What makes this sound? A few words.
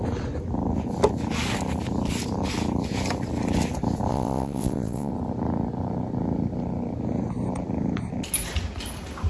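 cat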